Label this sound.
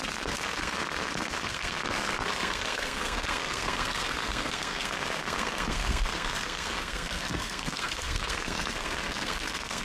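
rain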